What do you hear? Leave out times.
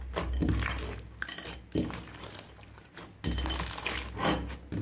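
Hands squishing and kneading a lump of clear glitter slime mixed with beads, making irregular wet clicks and pops of trapped air.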